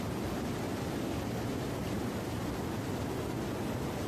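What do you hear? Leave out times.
Fast river water rushing over rapids, a steady loud wash of noise.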